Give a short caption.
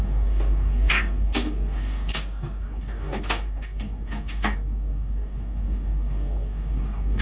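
Talent 3 electric multiple unit standing at a station, heard from the driver's cab.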